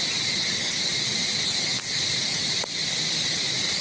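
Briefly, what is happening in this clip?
Continuous insect chorus in the surrounding forest, a steady high-pitched drone, with scattered faint clicks.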